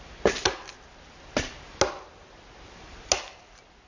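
Axe chopping into wood: a string of about five sharp chops, the three loudest spaced over a second apart.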